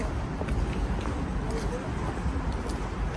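Footsteps of a person walking, faint ticks about twice a second, over a steady low rumble of city and construction-site background.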